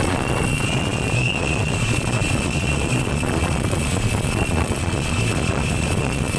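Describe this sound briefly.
Multirotor drone's electric motors and propellers running in flight, heard close up from a camera on the airframe.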